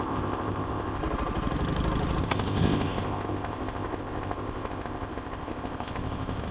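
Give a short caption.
Motorcycle engine idling steadily.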